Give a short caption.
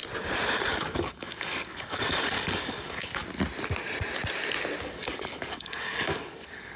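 Packing tape being cut and torn off a cardboard shipping box with a small blade.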